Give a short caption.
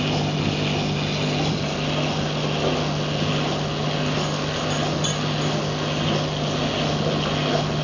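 Steady low machine hum with a faint hiss over it, unchanging throughout, typical of the water pumps running a marine aquarium.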